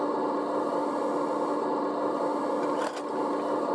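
Hydraulic drive of a radio-controlled Liebherr R 956 model excavator running with a steady hum, with one sharp click about three seconds in.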